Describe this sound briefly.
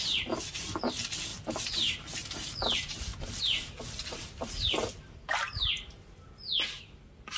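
A stone roller is worked back and forth over a flat grinding stone (ammikkallu), crushing wet coconut, chilli and garlic with a gritty scraping and knocking at each stroke. A bird repeats a short falling chirp over and over.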